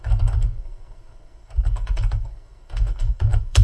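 Computer keyboard typing: three runs of quick keystrokes with short pauses between them, and a louder keystroke near the end.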